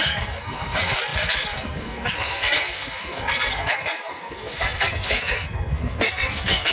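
Two trains passing close by at speed: a passenger train running alongside a military freight train of flatcars carrying army trucks. A loud, continuous rush of wheels on rail and moving air, swelling and easing in surges.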